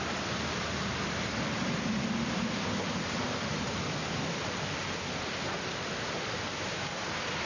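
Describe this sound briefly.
Very heavy rain pouring down in a steady hiss, with water running off the pavement.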